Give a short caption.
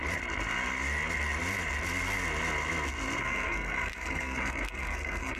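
Husqvarna TE300i two-stroke dirt bike engine being ridden, its revs rising and falling continuously under a heavy low rumble, with scattered short knocks.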